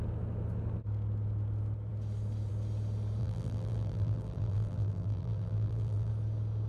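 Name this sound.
car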